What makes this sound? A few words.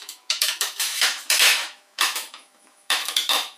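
cordless drill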